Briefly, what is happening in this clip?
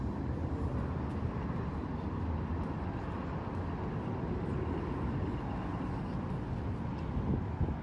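City street traffic.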